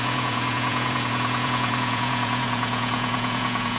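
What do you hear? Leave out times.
Compound-turbocharged Subaru flat-four (GT35 and TD05 turbos) running on its first start after a coolant refill.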